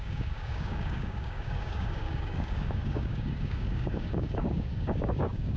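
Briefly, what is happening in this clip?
Wind rushing over the microphone while riding a fixed-gear bicycle, with a faint steady whine underneath.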